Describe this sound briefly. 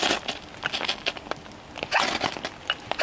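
Ferro rod struck with the spine of a knife.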